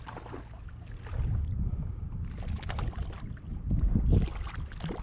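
Wind noise on the microphone, with water lapping and splashing irregularly against a kayak hull.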